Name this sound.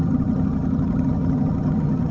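car engine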